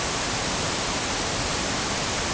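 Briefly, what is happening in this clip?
TV static: a steady, unbroken hiss, brightest in the high treble.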